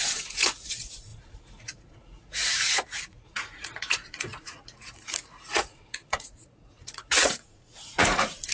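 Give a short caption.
Foil wrappers of Panini Origins football card packs being torn open and crinkled by hand.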